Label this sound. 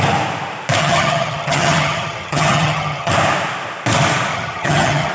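volleyball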